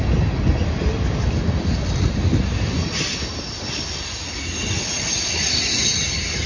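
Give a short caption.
Freight cars of a mixed manifest train, including gondolas, tank cars and loaded autoracks, rolling past close by with a heavy, steady rumble of steel wheels on rail.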